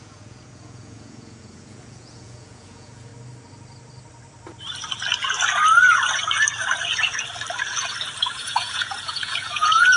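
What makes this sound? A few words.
birds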